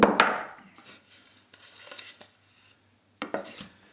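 Two sharp wooden knocks about a quarter of a second in, then light rubbing and handling of plywood. Near the end comes a short cluster of knocks and scrapes as a plywood gusset is laid flat and slid against a plywood joist on a plywood workbench.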